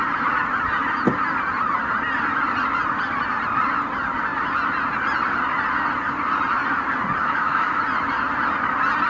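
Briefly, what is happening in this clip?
A large roosting flock of greater white-fronted geese calling together on the water: a dense, unbroken chorus of many overlapping honks.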